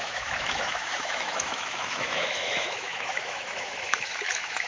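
A stream running with a faint steady trickle while water is scooped and poured into a water filter's collection bag, with a brief brighter splash of pouring about halfway through.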